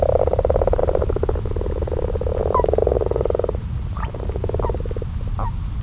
Malton, UK - frogs and toads ...
common frogs and common toads in a garden pond ... xlr sass on tripod to zoom h5 ... time edited extended unattended recording ...
21 March 2022, ~03:00